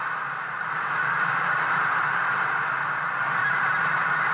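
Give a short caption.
A steady droning hiss of noise with a low hum under it and a thin high whine.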